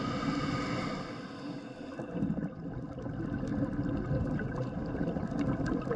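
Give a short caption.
Underwater sound of a scuba diver breathing.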